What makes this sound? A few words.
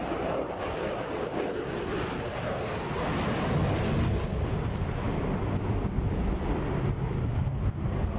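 jet engine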